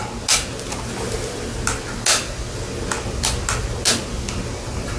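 Irregular sharp clicks and taps of a small plastic Canon ZR800 camcorder being handled, about eight in all, the loudest a little over two seconds in.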